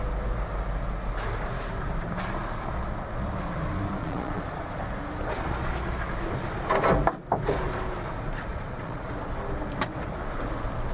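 Inside a Jeep Wrangler crawling over a rough dirt trail: steady low engine and tyre noise, with a few knocks as it goes over the bumps. The loudest is a short cluster of knocks about halfway through.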